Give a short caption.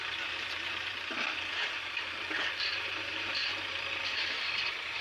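JCB 3DX backhoe loader's diesel engine running steadily while it clears a dirt track.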